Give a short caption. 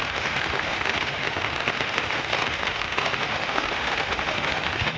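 Steady crackling patter of light rain outdoors.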